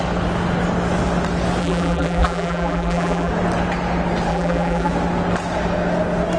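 Ice hockey arena ambience during play: a loud, steady hiss and hum, with a few faint knocks from sticks and puck on the ice.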